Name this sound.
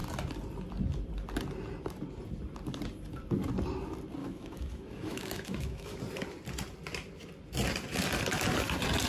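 dry grass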